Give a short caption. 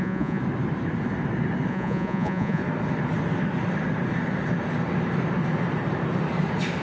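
Sapporo Municipal Subway 5000 series rubber-tyred train running in through the tunnel and arriving at the platform, a steady loud rumble.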